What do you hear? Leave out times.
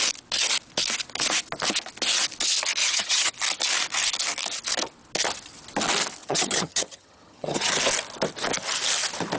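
Snow being scraped and swept off a car windscreen in quick, irregular rasping strokes.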